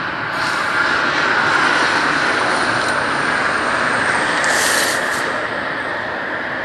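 Steady rush of motorway traffic heard from above, tyres and engines of lorries and cars blending into one noise that is louder through the middle, with a brief hiss about four and a half seconds in.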